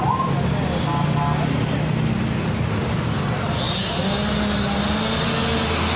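Congested road traffic: motorcycle and car engines idling and creeping along, with a small box truck driving slowly past close by near the end.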